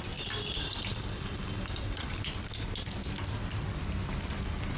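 Egg-dipped chicken cutlets deep-frying in hot oil: a steady sizzle with many sharp crackles and pops.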